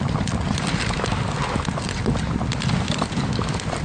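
Small campfire of dry sticks crackling in a stone fire ring, with scattered sharp pops; one louder pop a little past halfway. A low steady rumble runs underneath.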